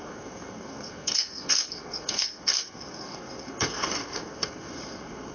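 Spring-loaded automatic knife mechanism snapping as the blade is fired and locked: four sharp metallic clicks in about a second and a half, then one more click and a few faint ticks.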